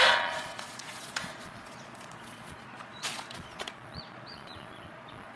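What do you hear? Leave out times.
Product packaging being handled during an unboxing: rustling and clicks.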